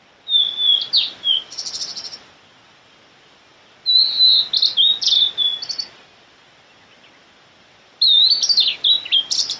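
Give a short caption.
Male blue-and-white flycatcher singing.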